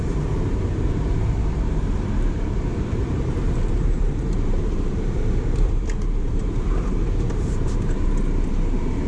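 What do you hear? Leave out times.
A 4x4 driving on a dirt track: a steady rumble of engine and tyres from the moving vehicle, with a few faint rattles.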